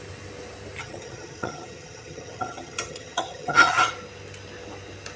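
Steel slotted spoon scraping and clicking against a non-stick kadai of hot oil as the last fried onion pieces are lifted out, with a louder ringing metal clink about four seconds in.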